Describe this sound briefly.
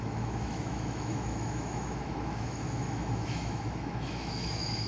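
MTR M-Train running through a tunnel, heard from inside the car: a steady rumble of wheels, motors and tunnel noise.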